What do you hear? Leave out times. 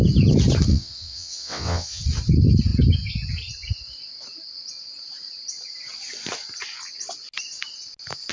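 A steady, high-pitched insect drone, two constant tones that run unbroken.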